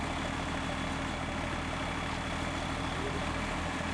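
Diesel engines running steadily together: an 18-horsepower Yanmar compact tractor's diesel working under load as it tows a stuck Dodge Ram 3500 diesel dually out of mud, with the truck's diesel also running.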